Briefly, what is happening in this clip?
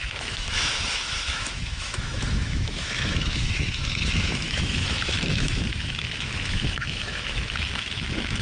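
Wind rushing and buffeting over the microphone of a mountain bike's ride camera during a fast downhill run, mixed with tyre and trail noise and a couple of sharp knocks.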